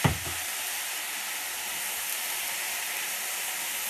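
Chopped vegetables frying in a hot pan, sizzling and hissing steadily with steam as balsamic vinegar hits the hot oil. A single sharp knock about a quarter second in.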